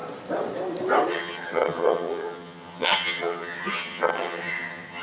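Puppies barking and yipping in play: a string of short barks, with one sharper, louder bark a little past the middle.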